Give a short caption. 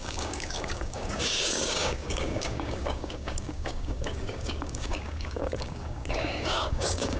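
Close-miked eating sounds: a person chewing rice and paneer curry, with wet mouth clicks and lip smacks, and fingers scraping rice together on a steel plate.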